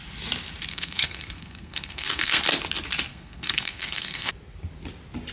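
Crinkling and tearing of packaging being pulled off a new clear plastic storage bin, in irregular bursts for about four seconds, then stopping.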